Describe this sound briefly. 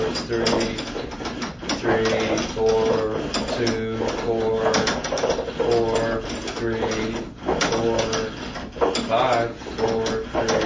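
Low-voltage electric drive and gearing of a motorised rotating arm running continuously, a whirring, clicking mechanical sound that pulses in a quick even rhythm as the arm turns at about 30 RPM.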